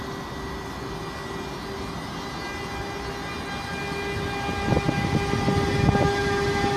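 Bombardier TRAXX class 186 electric locomotive with a train of coaches approaching, with a steady whine and rumble that grow louder. Wheels clatter over the track from about four and a half seconds in.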